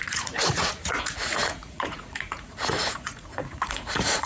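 French bulldog eating from a plate: chewing steak and tuna, with irregular sharp clicks and wet smacks of the jaws and teeth.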